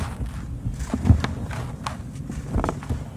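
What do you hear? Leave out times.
Dry sand-cement lumps crunched and crumbled by hand, with powdery grit pouring into a basin: uneven crisp crunches and crackles.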